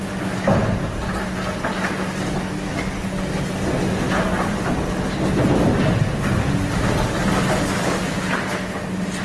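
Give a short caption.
Hydraulic excavator running steadily while its crusher jaws chew through reinforced concrete, with irregular crunching and cracking of concrete and clatter of falling rubble.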